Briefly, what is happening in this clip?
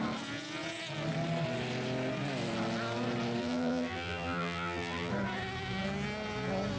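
Several autocross buggy engines racing on a dirt track, their pitch rising and falling over and over as they accelerate, shift and lift for corners.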